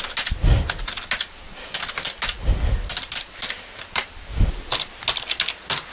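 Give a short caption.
Typing on a computer keyboard: irregular runs of keystrokes broken by short pauses.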